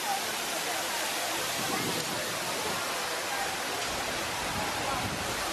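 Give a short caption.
Artificial waterfall pouring down rockwork: a steady, even rush of falling water, with faint voices of people talking behind it.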